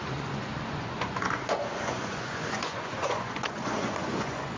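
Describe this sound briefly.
Skateboard trick on a metal stair handrail: sharp wooden clacks of the board popping, striking and leaving the rail, a short metallic grind as it slides down, and landing clacks.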